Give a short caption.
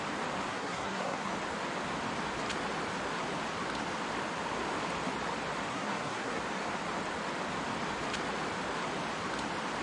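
Shallow rocky trout stream rushing steadily over a riffle and small rapids: an even, unbroken water noise.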